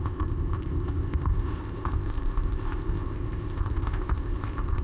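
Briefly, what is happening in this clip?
Typing on a computer keyboard: irregular keystroke clicks with a few harder taps, over a faint steady hum.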